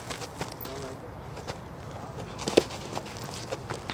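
Catcher's cleats scuffing and shuffling on the infield dirt, with one sharp knock of the baseball striking the catcher's mitt or gear about three quarters of the way through.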